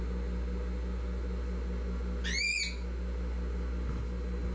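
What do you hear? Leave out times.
Steady hum of an industrial sewing machine's motor.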